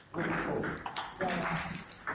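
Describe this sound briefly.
A table tennis ball being struck by the bats and bouncing on the table during rallies: a string of sharp, irregular clicks. Voices talk in the background.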